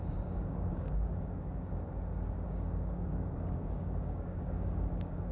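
Steady engine and tyre noise heard inside the cabin of a car driving at speed along a smooth road: an even, low drone.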